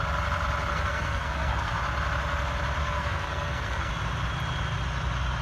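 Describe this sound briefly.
Heavy rotator tow truck's diesel engine running steadily as the truck drives slowly, heard from a distance.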